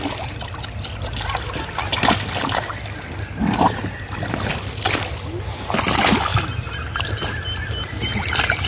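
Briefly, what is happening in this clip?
Splashing and sloshing in a shallow pool of muddy water as catfish are grabbed by hand and thrash.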